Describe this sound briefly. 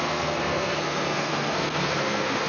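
A boat's engine running under way, over a constant rush of water and wind.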